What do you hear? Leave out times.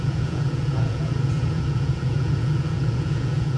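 Steady low hum of workshop ventilation, unchanging throughout. The soldering of the terminal makes no distinct sound over it.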